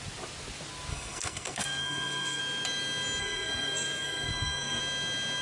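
Several sharp relay clicks about one and a half seconds in as the Jeep Grand Cherokee CRD's ignition is switched on, with another click a second later. Then a steady high-pitched electrical whine holds while the glow plugs draw about 180 amps.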